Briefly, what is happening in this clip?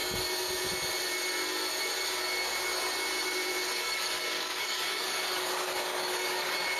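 Electric 450-size RC helicopter flying with a scale UH-1 Huey fuselage: a steady high-pitched whine from its electric motor and gears over the swish of the spinning rotors.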